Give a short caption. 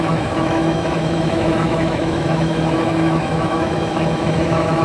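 CNC router spindle running steadily with a whine while its carving bit cuts into wood.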